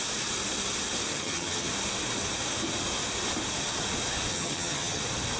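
Steady rushing noise of a large waterfall, with a low hum beneath it and two light knocks about two and a half seconds in.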